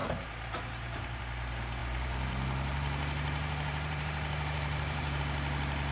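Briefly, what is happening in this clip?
Hook-lift roll-on/roll-off truck with its engine running to drive the hydraulic hook arm as it drags a loaded bin up onto the truck. The engine speed steps up several times as the lift works.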